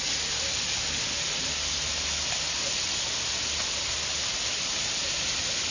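Heavy rain and hail pouring down in a steady, dense hiss.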